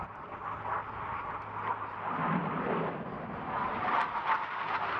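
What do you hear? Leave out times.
BAE Hawk jet trainer's Rolls-Royce Turbomeca Adour turbofan rushing overhead during an aerobatic display.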